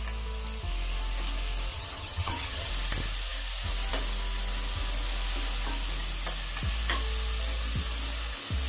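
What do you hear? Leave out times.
Minced mutton and sliced onions sizzling as they fry in oil in an aluminium pressure cooker pan, with a metal spoon scraping and clicking against the pan as it is stirred.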